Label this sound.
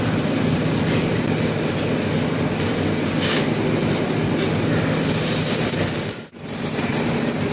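frying food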